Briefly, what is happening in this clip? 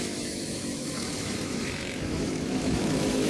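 A pack of racing karts with single-cylinder four-stroke engines (Briggs & Stratton LO206 and clone engines) running together at speed.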